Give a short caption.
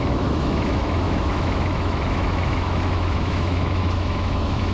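Scallop dredger's diesel engine running steadily with a deep hum.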